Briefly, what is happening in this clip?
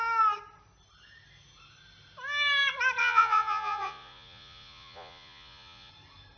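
A cat yowling in distress while being bathed.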